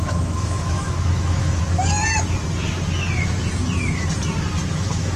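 A young long-tailed macaque gives one brief arched squeal about one and a half seconds in, over a steady low hum. Two short falling chirps follow.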